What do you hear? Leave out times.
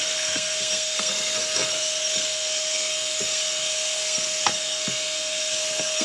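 Vacuum cleaner running steadily, drawing close to 1200 W through an inverter off the van's battery, with a steady whine and scattered clicks and knocks.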